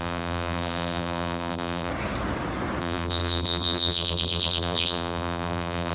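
A songbird sings one short phrase about halfway through: a quick run of high, downslurred notes, around eight or nine a second, ending in a brief flourish.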